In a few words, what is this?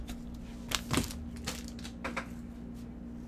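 packaging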